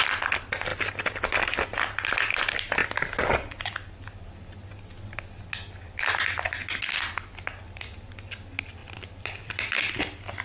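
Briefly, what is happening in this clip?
Foil wrapper and foil lid of Kinder Joy eggs being peeled and crinkled by hand, in bursts of crisp crackling separated by short pauses.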